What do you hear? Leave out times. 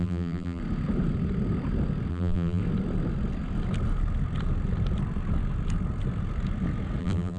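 Wind buffeting the microphone.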